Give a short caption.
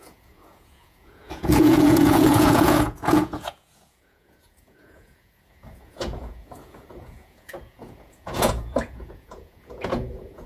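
Ford Mondeo Mk3 ST220's radiator being worked down out of its mountings by hand.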